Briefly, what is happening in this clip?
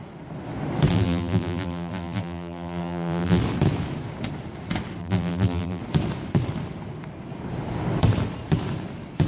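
Aerial firework shells bursting in quick, irregular succession.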